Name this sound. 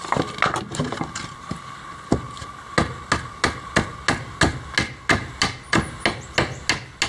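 blade chopping wood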